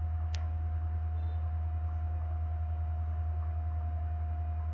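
Steady low electrical mains hum with a faint steady higher tone over it, and one short sharp click about three-quarters of half a second in.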